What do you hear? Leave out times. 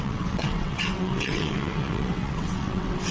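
Plastic spoon stirring dry rice flour and spices in a plastic bowl: faint, scattered soft scrapes as the powder is turned over and mixed.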